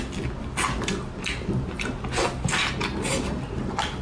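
Close-miked chewing and wet lip-smacks while eating lobster meat: a string of short, sharp, irregular clicks, about two a second.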